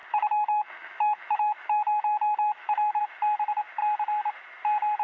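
Morse-code-style beeping: a single high tone keyed on and off in short and longer pulses, in irregular groups, over a constant radio-like hiss with a narrow, telephone-band sound.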